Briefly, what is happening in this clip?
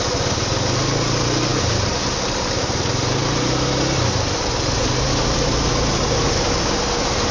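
A motor vehicle's engine running steadily as it moves through shallow floodwater.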